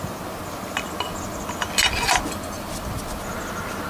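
A few faint clicks, then two sharp metallic clicks close together about two seconds in, as the opened 12-volt solenoid battery disconnect switch and its parts are handled.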